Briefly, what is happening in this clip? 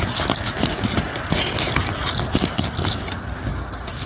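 Eating sounds by hand close to the microphone: irregular lip smacks, finger sucking and chewing clicks.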